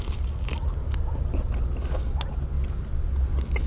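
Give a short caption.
A person biting and chewing a chunk of fire-grilled meat: faint, irregular clicks and smacks.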